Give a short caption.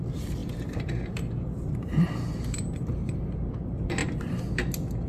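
Hand tools on a fuel injector puller tool.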